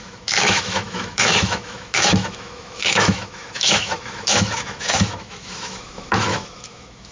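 Knife slicing bell pepper on a plastic cutting board: about ten chops, each a crisp cut ending in a knock on the board, roughly one a second, stopping shortly before the end.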